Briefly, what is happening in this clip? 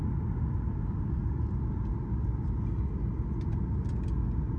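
Airliner cabin noise heard from inside the cabin: a steady, unbroken low rumble of engines and airflow, with a faint steady hum higher up.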